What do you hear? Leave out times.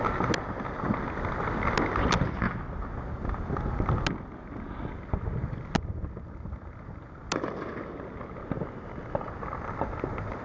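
Fireworks going off.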